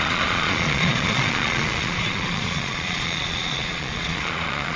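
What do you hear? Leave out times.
Sea-Doo GTI SE personal watercraft under way, its engine and jet drive running steadily.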